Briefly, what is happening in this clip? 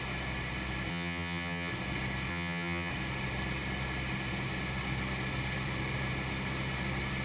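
Cessna 172's single piston engine and propeller droning steadily in the cockpit.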